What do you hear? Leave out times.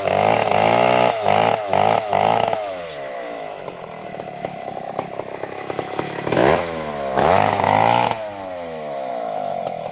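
Stihl 070 two-stroke chainsaw ripping along a kenanga log, revving high in repeated bursts while the chain cuts and dropping back toward idle between them, its pitch falling each time the throttle is released.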